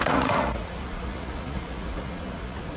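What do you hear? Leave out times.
Brief silence at a cut.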